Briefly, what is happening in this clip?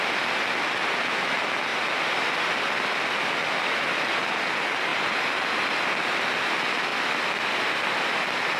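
Steady hiss of radio static on the aircraft's VHF radio feed, even and unbroken.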